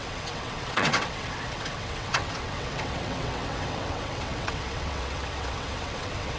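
Sharp metallic clanks from an old pickup truck's loose steel cab door as it is worked on its hinges: one loud clank about a second in, quickly followed by a second, then lighter single knocks, over a steady low hum.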